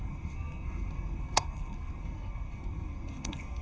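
Outdoor ambience at a football pitch: a steady low rumble with faint distant noise, broken by one sharp knock about one and a half seconds in.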